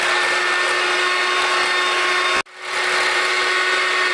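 Electric hand mixer running at a steady speed, its twin beaters whisking egg yolks with sugar and water in a glass bowl. The sound drops out for an instant about two and a half seconds in, then carries on the same.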